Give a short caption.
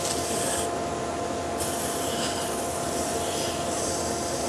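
A soft-backed 240-grit power sanding disc spinning on the lathe while a small carved wooden piece is pressed and turned against it, taking the facets off and rounding it over. The motor hums steadily and the abrasive rasps on the wood, the hiss swelling and easing as the piece is pressed on and moved.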